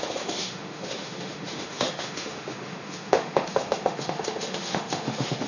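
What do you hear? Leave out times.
A puppy's claws pattering and skittering on a hard floor as it chases a ball.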